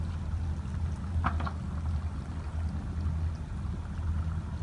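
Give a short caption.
Water running from a hose through a plastic colander of vegetables being rinsed, splashing onto wet ground and into a steel bowl, over a steady low rumble.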